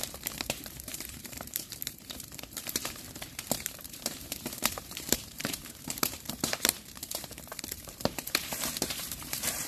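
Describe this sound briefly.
Dry grass burning.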